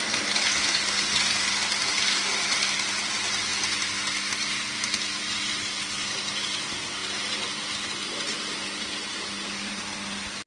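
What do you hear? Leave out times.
N gauge model locomotive running on the track: the steady whirr of its small electric motor and the wheels rolling on the rails.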